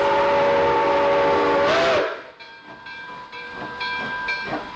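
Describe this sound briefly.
Chesapeake and Ohio 2765, a 2-8-4 Berkshire steam locomotive, blowing its steam whistle in three long blasts with short breaks between them, several notes sounding at once.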